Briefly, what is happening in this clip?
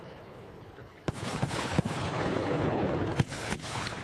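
Aerial fireworks shells bursting: a dozen or so sharp bangs, several in quick pairs, over continuous crackling from the burning stars.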